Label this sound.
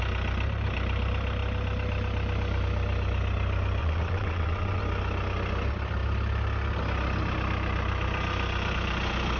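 backhoe engine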